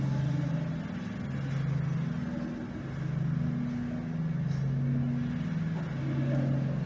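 Low droning tones from the soundtrack of a video playing over the TV's speakers, several steady notes held together and swelling and fading in slow waves about once a second or so.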